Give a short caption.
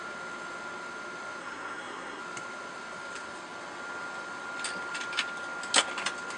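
Small metal air-rifle parts being handled on a wooden bench.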